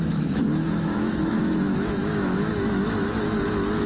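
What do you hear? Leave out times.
Trophy truck's engine running hard at racing speed. Its pitch keeps rising and falling as the throttle is worked, over a steady rushing noise.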